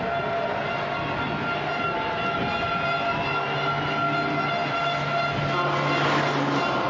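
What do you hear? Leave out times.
Engines of several racing trucks running hard at high, steady revs as the pack passes.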